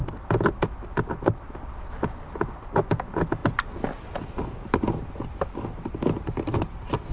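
A screwdriver backing a screw out of plastic interior trim: a run of irregular clicks and ticks, several a second.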